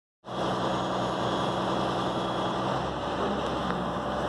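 Truck-mounted crane truck's diesel engine idling steadily, cutting in abruptly about half a second in, its low tone shifting slightly about three seconds in.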